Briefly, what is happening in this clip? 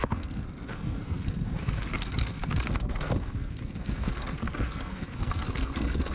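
Mountain bike descending a rocky dirt trail at speed: wind buffeting the camera microphone over the rumble of tyres on loose stones and a steady clatter of knocks and rattles from the bike.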